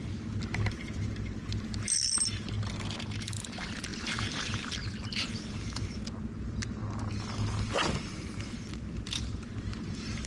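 Small spinning reel being cast and wound in: a short burst about two seconds in as the cast goes out, then the reel's gears and bail clicking as the handle is turned, with a couple of sharper clicks near the end.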